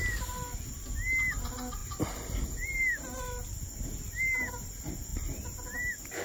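A turkey poult separated from its hen, peeping: six high, short, arched whistled calls about every one and a half seconds, the cry of a chick left behind.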